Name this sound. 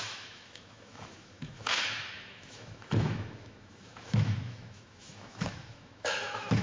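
karate kata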